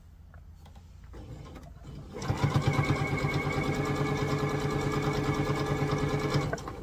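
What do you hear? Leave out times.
Electric sewing machine stitching a seam.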